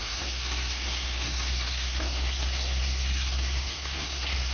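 Pork chops sizzling in lard in a frying pan, over a steady low hum, with a few light clicks of a spatula stirring tomato sauce in a second pan.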